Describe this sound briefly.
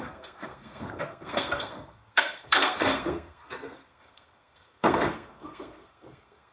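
Rustling and knocking as a power cable is pulled out of a cardboard box and uncoiled by hand. There are several sharp knocks.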